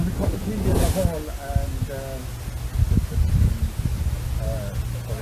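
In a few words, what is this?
voices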